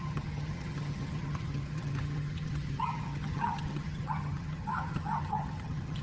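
Dogs barking, about eight short barks spread through, some in quick succession, over a steady low rumble.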